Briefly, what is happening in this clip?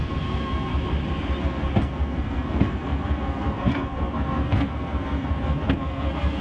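Red diesel shunting locomotive running light along yard tracks.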